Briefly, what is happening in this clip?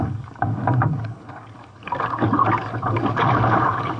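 Sea water splashing and rushing around a carbon kayak in breaking surf, with many sharp splashes.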